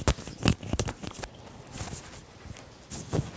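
Irregular soft thumps and rustles of movement and handling, about half a dozen, with the loudest knocks near the start and just before the end.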